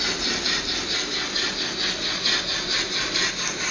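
OO gauge model goods train rolling along its track: a steady rattling hum of the wheels and motor, pulsing evenly at about five beats a second.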